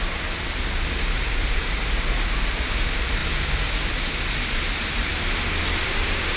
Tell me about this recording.
Rainy Day, At the hospital gate, Between incoming and outgoing person, Vehicle sound, Binaural recordings, Zoom H4n+ Soundman OKM II